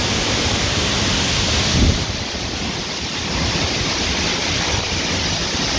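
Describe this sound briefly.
Waterfall rushing: a loud, steady hiss of falling water heard up close, from the trail behind the curtain of the falls.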